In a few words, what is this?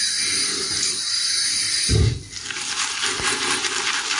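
shaving brush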